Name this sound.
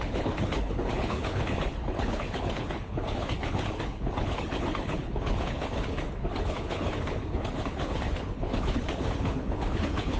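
freight train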